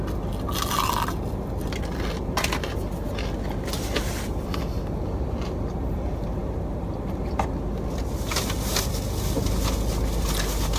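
A person chewing a bite of breaded chicken wing with wet mouth sounds and faint crunchy clicks, over a low steady hum inside a car.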